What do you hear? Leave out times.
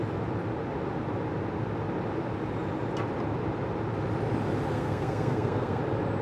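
Diesel engine of a tracked log loader with a grapple, running steadily while it lifts and stacks log rounds, with a few sharp knocks of wood being gripped and set down.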